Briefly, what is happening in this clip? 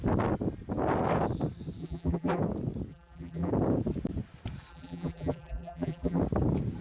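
Indistinct human voices in irregular bursts close to the microphone, with low wind or car rumble underneath.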